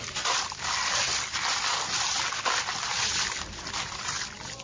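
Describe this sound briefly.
Wet, gritty crumbled concrete scooped up by hand and let fall back into a tub of water: sloshing, trickling and splashing of grit into water in repeated swells.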